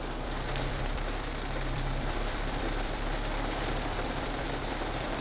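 Rain falling on a car's roof and windscreen, heard from inside the cabin as a steady hiss with a low hum beneath it.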